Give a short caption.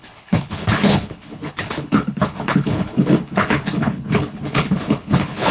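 A plastic storage-bin lid fitted with a chicken-wire panel is dropped onto the plastic bin and settles there.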